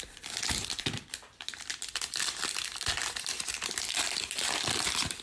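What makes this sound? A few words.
foil wrapper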